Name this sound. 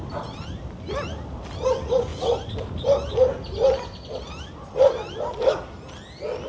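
dog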